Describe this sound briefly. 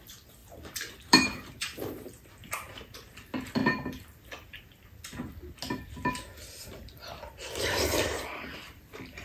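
Spoons and chopsticks clinking and tapping against ceramic bowls during a meal, in scattered short knocks, some with a brief ring.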